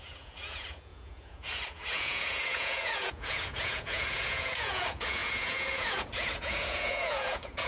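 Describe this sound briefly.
Cordless drill fastening the pallet-wood backrest slats, run in a dozen or so short bursts.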